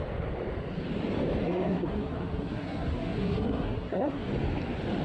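Small waves breaking and washing up a sandy shore, with wind buffeting the microphone. About four seconds in, one short rising call cuts through.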